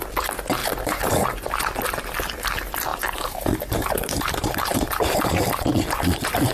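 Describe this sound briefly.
A dog crunching and chewing cauliflower with its mouth open, with wet smacking and a rapid, irregular run of crunches throughout.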